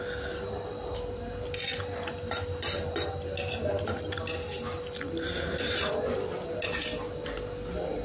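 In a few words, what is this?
fork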